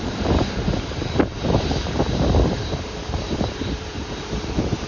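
Airbus A380-800's four Rolls-Royce Trent 900 turbofans running at taxi power: a steady jet rumble with a faint high whine, broken by gusts of wind buffeting the microphone.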